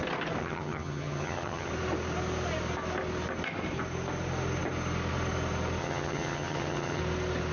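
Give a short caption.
Engine running steadily at a constant speed.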